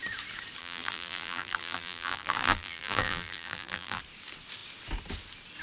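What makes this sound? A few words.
rustling leaves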